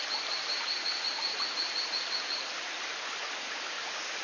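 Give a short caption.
Steady rushing of a forest stream.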